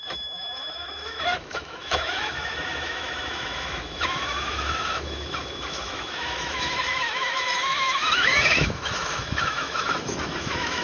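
Traxxas Summit RC truck's electric motor and drivetrain whining as it drives, the pitch rising and falling with the throttle and climbing steeply about seven and a half seconds in before cutting off suddenly. Short knocks as the truck rolls over the sidewalk's joints.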